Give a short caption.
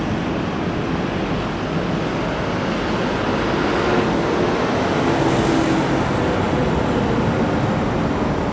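Steady outdoor rumble with wind noise on the microphone.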